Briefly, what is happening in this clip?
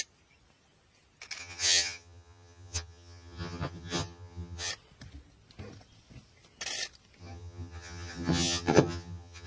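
Spotted hyena biting and tearing at a live impala: irregular short rips and crunches.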